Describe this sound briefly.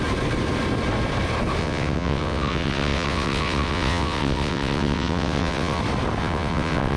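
Go-kart engine running at speed around a lap, its pitch rising and falling with the revs through the corners, under a steady rush of wind and road noise.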